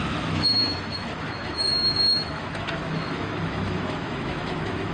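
Cloth rubbed hard over the metal of a hydraulic jack, squeaking twice at a high, steady pitch; the second squeak is longer and louder. A low workshop hum runs underneath.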